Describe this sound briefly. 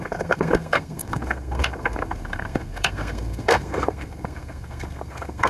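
White plastic retaining clips being pried out of a car's rear bumper and diffuser: irregular sharp clicks and snaps of plastic, with small scraping and handling sounds between them.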